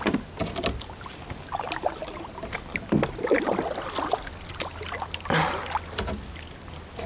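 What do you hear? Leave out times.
Kayak being paddled: the paddle splashes in the water, with scattered knocks and clatter against the plastic hull.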